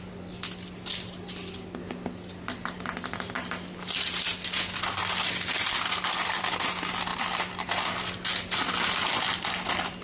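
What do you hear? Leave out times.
Parchment paper crinkling and crackling as hands work a sheet of honeycomb toffee off it. This comes in two long stretches, with a quick run of about ten sharp clicks between them.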